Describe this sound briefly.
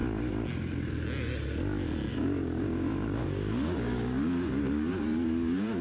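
Motocross bike engine being ridden hard, its pitch rising and falling over and over as the rider works the throttle and gears.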